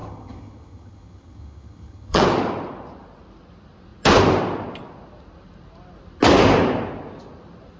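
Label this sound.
pistol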